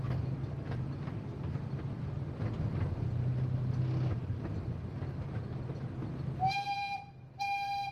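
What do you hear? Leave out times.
A C.P. Huntington miniature train running, heard from a passenger car.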